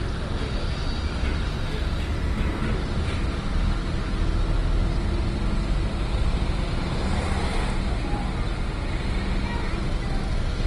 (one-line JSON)
{"title": "頭城鎮史館, Toucheng Township - Small towns", "date": "2014-07-07 10:26:00", "description": "Very hot weather, Traffic Sound", "latitude": "24.86", "longitude": "121.82", "altitude": "10", "timezone": "Asia/Taipei"}